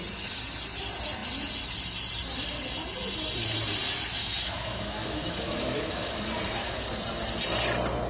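Automatic coffee machine's milk frother and pump running steadily, hissing as frothed milk pours from its twin spouts into a cup. The high hiss thins about halfway through, and a brief burst of noise comes near the end.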